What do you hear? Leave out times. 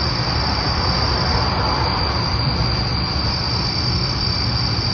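Crickets chirping in a steady, continuous high trill, over a low background rumble.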